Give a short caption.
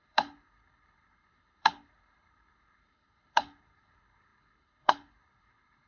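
Wittner Taktell Piccolo mechanical clockwork metronome ticking at a slow tempo.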